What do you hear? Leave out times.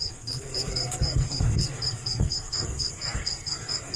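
Cricket chirping.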